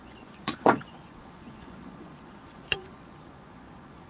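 Sharp metal knocks from the just-removed steel core plug and screwdriver being handled against the cast-iron block: two close together about a second in, the second the loudest, and a single short ringing clink near the end.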